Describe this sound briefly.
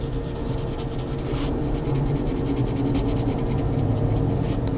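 Colored pencil scratching back and forth on paper as it shades.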